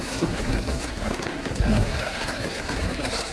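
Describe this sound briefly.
Mountain bike rolling along a dry dirt singletrack, heard from the bike: a steady rush of tyre and wind noise, broken by irregular knocks and rattles as the bike goes over bumps.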